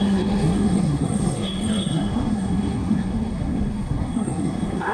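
City bus engine running close by, a steady low rumble with street traffic around it; it cuts off suddenly near the end.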